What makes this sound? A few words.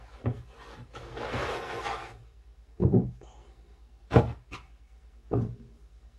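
aerosol spray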